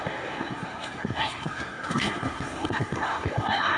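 A horse's hooves striking the sand arena at a canter, a run of irregular thuds through the second half, the loudest a little after two seconds in. Faint voices can be heard in the background.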